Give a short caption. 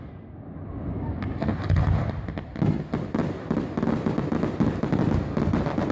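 Fireworks display.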